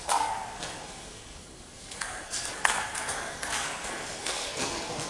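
Table tennis ball struck back and forth between bats and table in a doubles rally: one loud click just after the start, then a quick run of sharp clicks from about one and a half seconds in, each ringing briefly in the hall.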